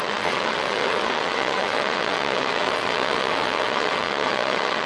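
Steady running machinery noise: an even whir with a faint steady hum underneath.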